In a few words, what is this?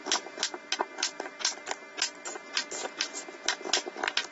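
knife chopping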